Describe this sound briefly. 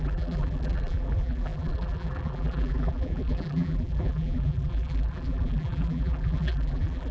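Wind noise on the microphone of a camera on a moving bicycle: a steady low rumble, with a few light clicks.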